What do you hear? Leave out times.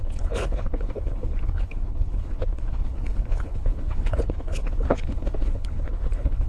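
Close-miked eating sounds: wet chewing, lip smacks and irregular clicky mouth noises from a person eating soft food in broth with chopsticks, over a steady low hum.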